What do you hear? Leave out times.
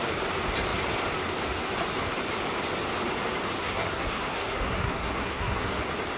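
Steady rain falling on grass and gravel, an even hiss of many drops.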